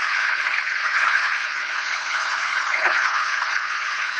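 Corned beef brisket sizzling in hot oil in a skillet as it sears, a steady loud hiss.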